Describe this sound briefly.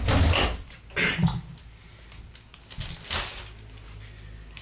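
A door being opened and shut: a series of knocks and clunks.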